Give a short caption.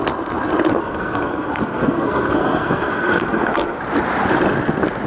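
Bicycle rolling on asphalt, heard through a bike-mounted camera: a steady tyre and road rumble, with a few sharp knocks as bumps jar the mount.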